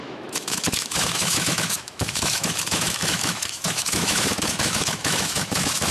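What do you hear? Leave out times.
Professional display fireworks firing close by: a rapid, unbroken barrage of aerial shells launching from their mortars and bursting overhead, with crackling throughout.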